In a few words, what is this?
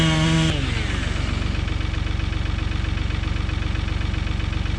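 tractor engine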